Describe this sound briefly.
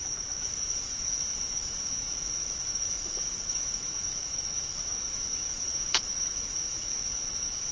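A steady, high-pitched chorus of crickets trilling without a break.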